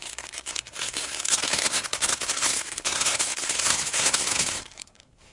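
Clear plastic wrapper crinkling and rustling as it is pulled off a frozen mini pizza, for about five seconds, then stops.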